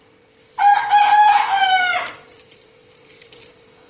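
A rooster crowing once, about a second in: a single call of about a second and a half that drops in pitch as it ends. A faint steady hum runs underneath.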